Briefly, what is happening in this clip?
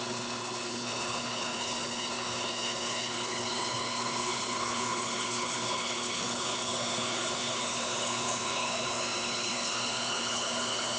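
Brushed electric motor spinning up and driving a belt-driven homemade generator, its whine rising steadily in pitch and loudness as it gains speed and the generator's charging current into the battery climbs.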